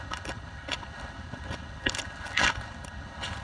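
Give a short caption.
Fingers scraping and digging through wet soil, gravel and dead leaves in bursts of rustling and crunching.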